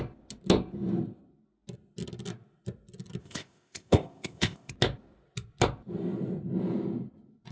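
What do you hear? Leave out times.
Small magnetic balls clicking sharply as they snap together, many quick irregular clicks, sometimes in rapid clusters. Between them come a few stretches of balls rubbing and rolling against each other as sheets of them are handled.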